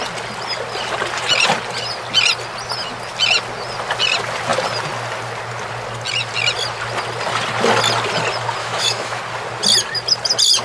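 Birds calling in short repeated calls about every second, over a steady outdoor hiss; the loudest calls come near the end.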